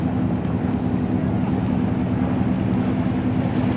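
Motorboat engine running steadily at a constant pitch, with wind noise on the microphone.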